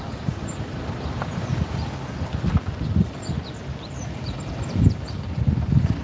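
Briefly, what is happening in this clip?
Wind and traffic noise beside a road.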